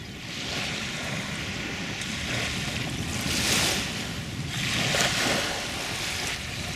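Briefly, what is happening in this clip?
Seafront ambience: small waves washing on the shore with wind rumbling on the microphone.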